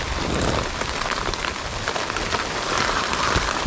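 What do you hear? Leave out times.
Steady rain falling on a tarp and leaves, with many small scattered drop ticks.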